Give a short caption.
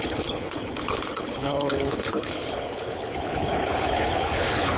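Scattered metallic clinks and rattles of things being handled.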